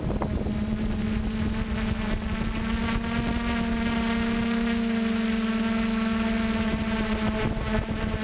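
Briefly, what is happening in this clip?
Electric motors and propellers of a DJI F450 quadcopter humming steadily in flight, heard close from the camera mounted on the drone. It is one even, buzzing tone with a low rumble of air noise underneath.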